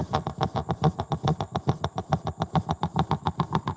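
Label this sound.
mouth harp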